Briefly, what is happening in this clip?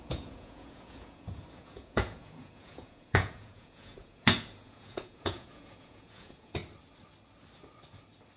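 Wooden rolling pin knocking and clacking against the worktop while dough is rolled out, in about ten sharp, irregular knocks.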